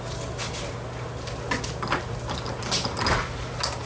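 A front door being unlatched and pulled open: a sharp clack of the latch and door about three seconds in, then a smaller click, after a few soft knocks.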